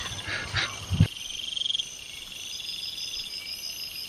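Insects chirping in a steady, high, pulsing trill, with a few soft low thumps in the first second or so.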